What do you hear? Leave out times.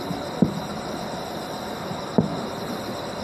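Insects chirping in a steady, high, pulsing trill.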